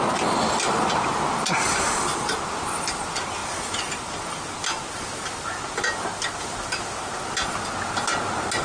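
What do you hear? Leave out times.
Irregular sharp metal clicks and taps of a socket and bolts being worked by hand at the cylinder head of a small Briggs & Stratton engine, as the head bolts go back in.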